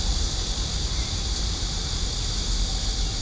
Shulin District, New Taipei City - Cicada, high-speed rail
Birds with high-speed rail, The high-speed train traveling out from the tunnel after., Binaural recordings